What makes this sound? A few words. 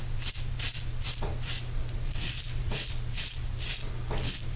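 safety razor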